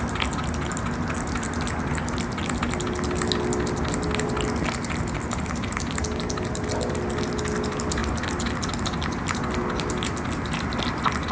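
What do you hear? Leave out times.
Opossums eating yogurt: irregular sharp mouth clicks and smacks over a steady background hiss.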